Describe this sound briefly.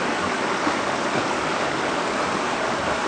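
Clear mountain stream flowing over a pebble bed, a steady rush of water.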